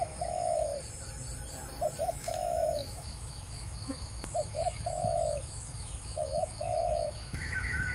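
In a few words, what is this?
bird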